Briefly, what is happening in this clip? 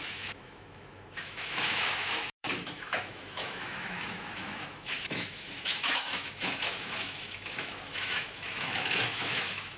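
Irregular crackling, rustling and scraping from hands at work on aluminium cabinets, including plastic protective film being torn away. The sound breaks off abruptly several times.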